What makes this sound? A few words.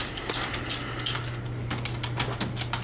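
objects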